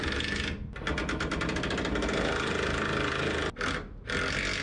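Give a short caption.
Cordless impact wrench loosening a sway bar end-link nut on a truck's front suspension.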